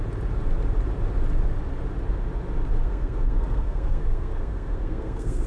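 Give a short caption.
Steady low road and engine rumble of a car driving at speed, heard from inside the cabin.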